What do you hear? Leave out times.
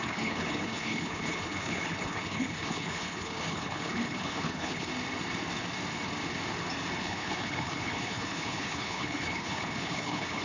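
Caterpillar 992G wheel loader's diesel engine running under load as the loader works and manoeuvres.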